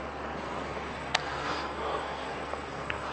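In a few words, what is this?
ambience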